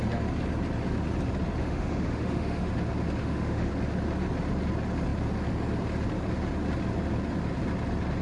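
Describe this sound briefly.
Engine and propeller of a single-engine light plane running steadily, heard from inside the cockpit: a constant low hum with steady higher tones over it.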